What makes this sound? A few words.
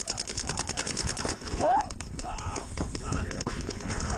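paintball marker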